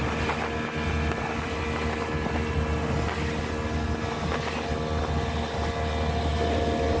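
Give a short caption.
A boat's engine running steadily with a low drone.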